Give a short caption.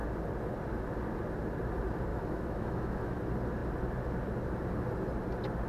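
Steady tyre and road noise heard inside a car's cabin, cruising at constant speed on an expressway.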